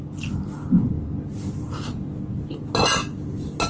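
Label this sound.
cutlery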